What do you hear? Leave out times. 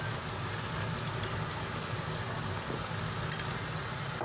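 Sliced onions frying in palm oil in a pan: a steady sizzle.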